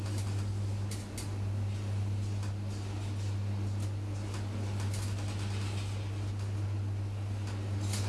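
Traction elevator car with its doors shut, giving a steady low electrical hum, with a few faint clicks.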